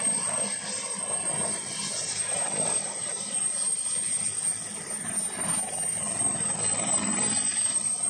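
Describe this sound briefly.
Military helicopter running on the ground with its rotor turning: a steady rush of rotor and engine noise under a high turbine whine that wavers slightly in pitch.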